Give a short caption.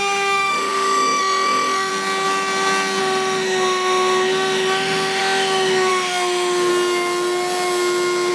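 Plunge router, mounted under a table, running with a large tongue-and-groove tongue cutter as it mills a tongue along the edge of a pallet plank. The motor's steady high whine wavers in pitch several times as the wood is fed through the cutter.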